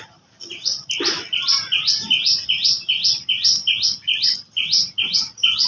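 A bird calling: a steady run of about sixteen short, sharp, high notes, about three a second, starting about half a second in.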